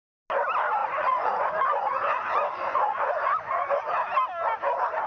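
A team of harnessed sled dogs yelping and howling together, a dense chorus of high, wavering cries starting about half a second in: the excited clamour of huskies hitched up and eager to run.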